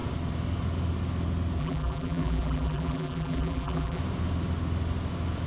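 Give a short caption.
Light single-engine plane's piston engine and propeller droning steadily, heard inside the cabin.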